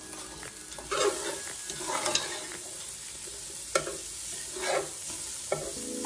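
A spoon stirring food in a sizzling pot, with several scraping strokes against the pot over a steady sizzle.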